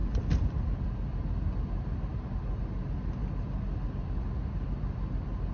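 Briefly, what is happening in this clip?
Steady low rumble of a car driving at highway speed, road and engine noise heard from inside the cabin.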